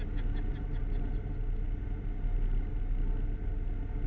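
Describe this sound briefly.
Can-Am off-road vehicle engine idling steadily.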